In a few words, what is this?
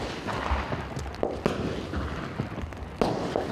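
firework cake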